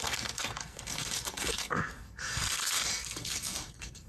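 Foil Disney Lorcana booster-pack wrapper crinkling and tearing as it is ripped open by hand, in several rustling bursts that die down about three and a half seconds in.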